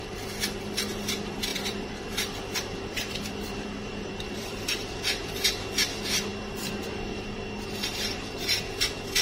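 Small kitchen knife cutting a hand-held apple, slicing pieces off: a run of faint, short, crisp cuts at irregular intervals, a few louder than the rest.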